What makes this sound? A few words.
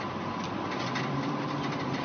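machine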